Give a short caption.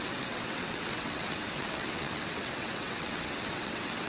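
Steady rushing of Brooks Falls, river water pouring over the low, wide waterfall.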